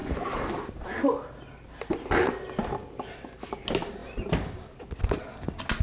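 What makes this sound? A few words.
bicycle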